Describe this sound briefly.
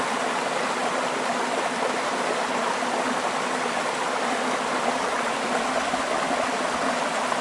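Flowing water rushing steadily, an even hiss and splash with no change in level.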